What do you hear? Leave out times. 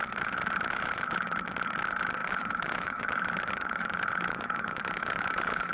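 Steady riding noise of a Gazelle Paris C7 e-bike rolling along a tarmac cycle path, an unchanging hum with no breaks.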